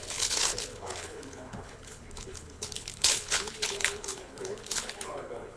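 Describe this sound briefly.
Foil Panini Revolution trading-card packs being torn open and handled, giving repeated bursts of crinkling and tearing foil.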